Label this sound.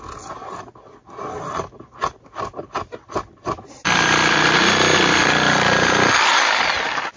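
power saw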